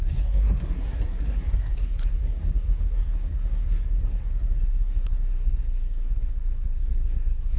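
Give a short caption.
Car driving slowly, heard from inside the cabin: a steady low rumble of engine and tyres on the road.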